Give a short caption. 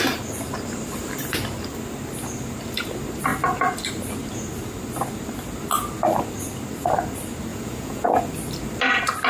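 Close-miked eating sounds of rice and dal taken by hand.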